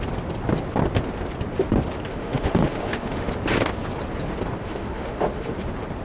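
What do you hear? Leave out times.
Tile-laying work on a cement-mortar floor.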